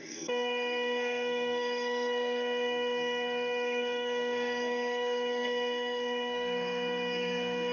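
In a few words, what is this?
jointer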